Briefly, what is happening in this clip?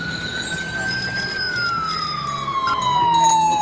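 Police car siren in a slow wail: the pitch jumps up quickly, holds high.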